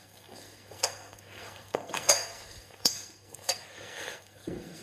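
Coleslaw being mixed by hand in a stainless steel bowl: a handful of irregular short metallic clinks and knocks against the bowl, with soft rustling of the dressed cabbage between them.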